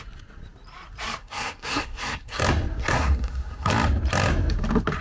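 Cordless drill on a flexible shaft extension driving a screw up into a plywood ceiling board. It comes as a series of short rasping spurts of the screw grinding into the wood, louder and heavier in the second half.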